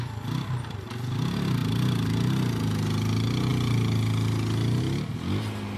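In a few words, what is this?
motorcycle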